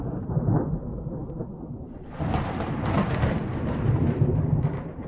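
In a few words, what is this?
thunder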